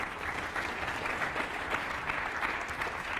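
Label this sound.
applause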